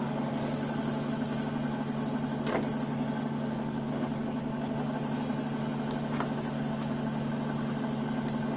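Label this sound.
bench grinder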